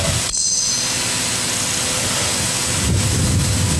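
Steady hiss with no speech. There is a short click about half a second in and a low rumble about three seconds in.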